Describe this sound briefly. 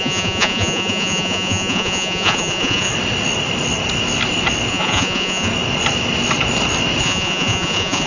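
Night insects calling: crickets keep up one steady high trill.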